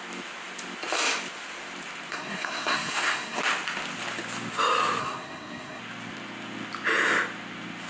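A woman crying quietly: a few sharp sniffs and sobbing breaths, a couple of seconds apart, with a tissue rustling as she wipes her face.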